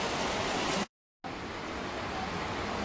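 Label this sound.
river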